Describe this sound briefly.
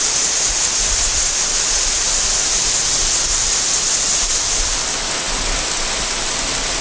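Grain cart auger unloading shelled corn into a grain trailer, with the John Deere tractor pulling the cart running alongside.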